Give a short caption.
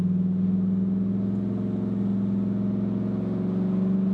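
Exhaust of a BMW E53 X5 4.4i V8 with its mufflers deleted and some catalytic converters removed, heard from inside the cabin while driving. It is a steady low drone, louder than stock, that rises slowly and slightly in pitch.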